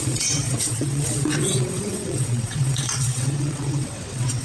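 Handling noise: a few light clicks and rustles as wires and the plastic extension board are worked by hand, over a low steady hum.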